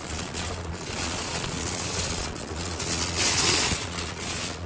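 Rustling of georgette suit fabric as it is unfolded and handled, loudest about three and a half seconds in.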